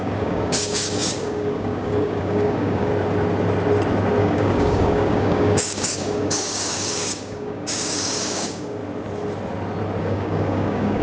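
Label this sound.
spray gun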